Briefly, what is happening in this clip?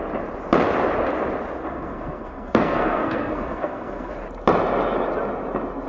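Aerial fireworks shells bursting.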